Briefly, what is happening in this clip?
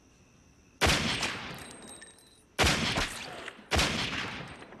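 Handgun gunfire.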